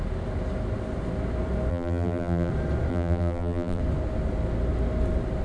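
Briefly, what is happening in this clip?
Double-decker bus engine running under way, a heavy low rumble with a faint whine that comes and goes.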